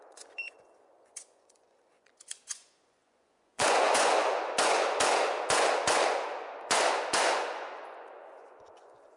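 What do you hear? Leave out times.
Handgun fired in three fast strings of shots, each shot ringing out through the trees.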